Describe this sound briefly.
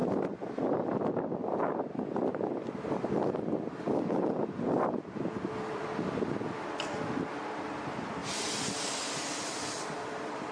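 Wind gusting on the microphone over the steady running noise of electric trains standing at a station platform, with a faint steady hum coming and going.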